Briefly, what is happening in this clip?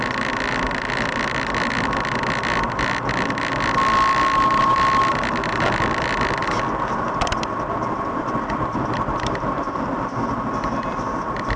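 A car driving on an open road, heard from inside the cabin: steady engine and tyre noise with a constant faint whine.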